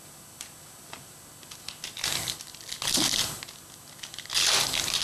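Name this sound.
card pack wrapper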